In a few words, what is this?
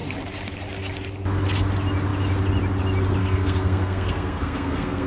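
trolling motor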